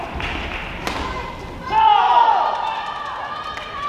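Badminton doubles rally on an indoor court: a sharp racket hit on the shuttlecock about a second in. About two seconds in comes a loud burst of high, falling squeals from players' court shoes as the point ends.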